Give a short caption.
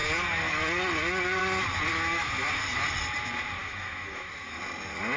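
85cc two-stroke motocross bike engine revving up and down with throttle and gear changes, with wind rushing over a helmet-mounted microphone.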